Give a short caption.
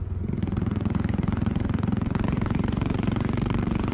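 Royal Enfield Classic 500's single-cylinder engine running under way.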